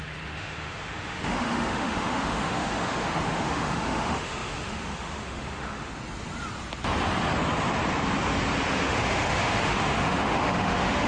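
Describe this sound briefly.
Outdoor road traffic noise with cars going past, changing abruptly several times.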